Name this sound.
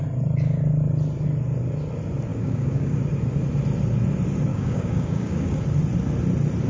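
engine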